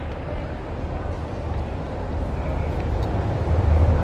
people partying on the street during the opening of a new bar
the city, the country & me: june 27, 2010